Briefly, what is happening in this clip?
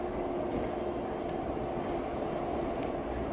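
Phoenix Sky Harbor Sky Train, a rubber-tyred Bombardier Innovia automated people mover, running along its guideway, heard from inside the car: a steady running noise with an electric motor whine.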